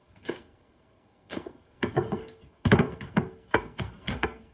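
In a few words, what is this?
blender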